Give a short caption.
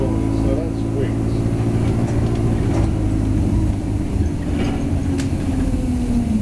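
A London bus's engine running steadily, heard from inside the passenger cabin.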